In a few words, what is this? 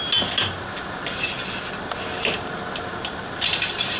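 cleaning rod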